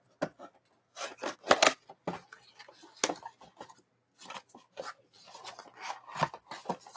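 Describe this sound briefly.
A cardboard mega box of trading cards being opened by hand: plastic wrap crinkling, cardboard flaps tearing and scraping, and foil card packs sliding out, in irregular crackles and taps.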